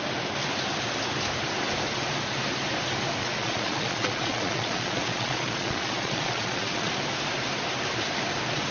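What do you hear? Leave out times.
Steady, even rushing noise throughout.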